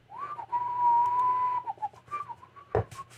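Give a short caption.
A person whistling.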